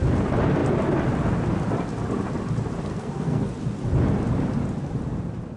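Steady rain with thunder, swelling about three and a half seconds in and fading out at the end.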